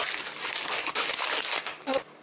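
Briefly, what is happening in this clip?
Chocolate bars being unwrapped and broken up: packaging crinkling in irregular bursts, with pieces of chocolate snapping and clicking as they drop into a bowl.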